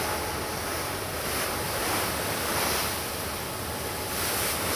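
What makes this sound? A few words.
wind and waves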